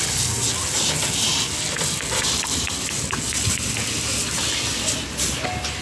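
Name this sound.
cow eating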